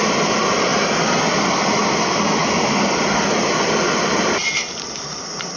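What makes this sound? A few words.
camp stove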